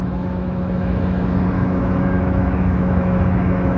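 Steady low drone of a car heard from inside the cabin, with a constant hum running through it.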